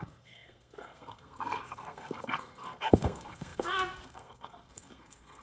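Young Vizsla-Labrador mix dog whining to be let outside, a short pitched cry about three and a half seconds in, among scattered clicks and one sharp knock a little over two and a half seconds in that is the loudest sound.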